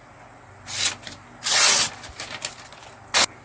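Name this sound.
knife cutting paper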